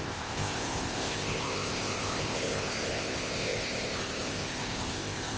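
Kuang Si Falls' cascades: a steady, even rush of falling water.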